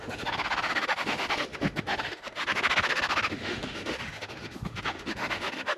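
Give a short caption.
Microfiber towel rubbing hard and fast over car interior trim, wiping conditioner into leather and textured plastic.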